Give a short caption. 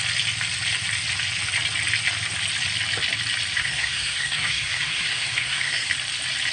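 Milkfish pieces frying in hot oil in a steel wok: a steady sizzle with fine crackling throughout, over a faint low hum.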